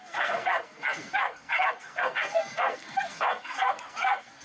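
A dog barking rapidly and steadily, about three sharp barks a second without a pause.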